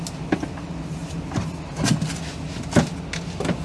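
A handful of sharp knocks and cracks as the rotten wooden freezer enclosure is pried apart with a pry bar, the loudest about three seconds in, over a steady low hum.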